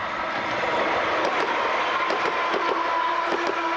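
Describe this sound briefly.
Vintage electric railcars of the Hokuriku Railroad running past: wheels clicking over the rail joints with a running rumble.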